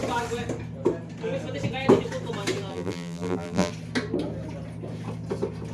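Knocks and clatter of a pot being washed in a stainless-steel galley sink, with some running water, over a steady low hum of the ship's machinery.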